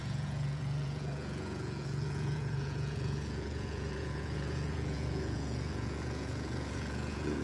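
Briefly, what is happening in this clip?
Vibratory plate compactor running steadily, its engine and vibrating plate compacting a layer of backfill.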